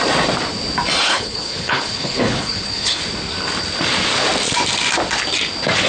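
Irregular knocks and clatters of vegetable preparation: a knife tapping on a wooden chopping board and bowls being handled, with a steady faint high tone underneath.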